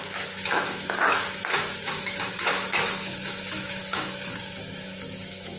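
Chopped onions and green chillies sizzling in hot oil in a kadai. A metal spatula stirs them and scrapes against the pan in irregular strokes, which thin out near the end. The onions are frying until lightly browned.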